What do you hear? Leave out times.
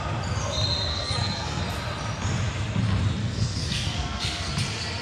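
Basketball bouncing and thudding on a gym court during a pickup game, with players' footsteps and short high sneaker squeaks now and then, echoing in a large gym.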